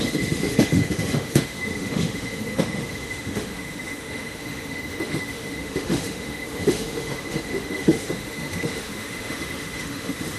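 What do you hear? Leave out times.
Passenger train running, heard from an open coach doorway.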